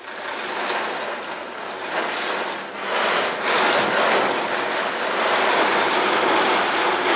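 A large plastic tarp rustling and flapping as it is pulled over and waved around a horse, swelling louder about two and a half and three and a half seconds in.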